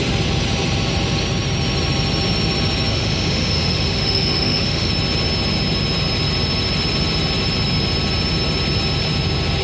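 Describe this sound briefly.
Aircraft engine noise heard from inside the cabin.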